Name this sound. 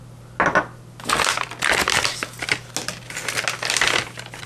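plastic packaging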